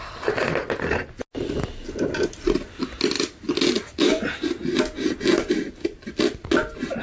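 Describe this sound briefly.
Knife cutting through the glued surround and cone of a Sundown ZV5 15-inch subwoofer, and the old cone and spider being torn out of the basket: a quick run of short rasping, tearing strokes.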